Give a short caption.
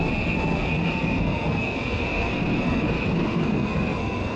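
Seibu 001 series Laview electric train accelerating out of the platform.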